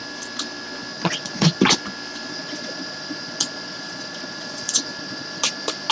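Trading cards and their packaging being handled on a table: scattered light clicks and ticks, with a sharper knock cluster about one and a half seconds in. A faint steady hum runs under them.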